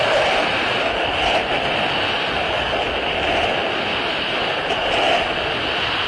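Wind rushing over a skydiver's camera microphone in freefall: a loud, steady rush of air with slight swells.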